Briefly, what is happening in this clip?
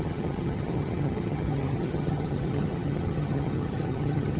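Steady low rumble of a freight train of autorack cars rolling past, unbroken and even in level, with faint high chirps now and then.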